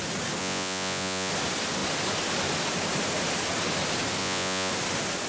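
Waterfall plunging down a rock face into a pool: a steady, loud rush of falling water.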